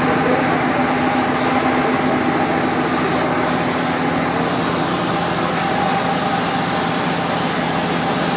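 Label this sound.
spray gun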